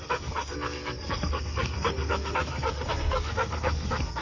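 A black Labrador retriever panting on a walk in quick, even breaths, about four a second.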